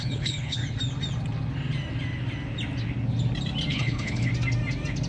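Cockatiels chirping: strings of short, quick chirps with a brief warbling phrase in the middle, over a steady low hum.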